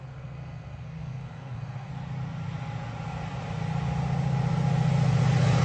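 Class 68 diesel-electric locomotive's V16 Caterpillar engine drawing nearer with a steady low drone, growing louder throughout. Wheel-on-rail noise joins near the end as it reaches the platform.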